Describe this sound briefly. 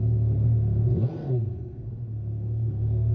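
Yamaha MT-09 Tracer's 847 cc three-cylinder engine idling and revved in five quick blips, each rising and falling back to idle. Most of it is heard through the standard silencer.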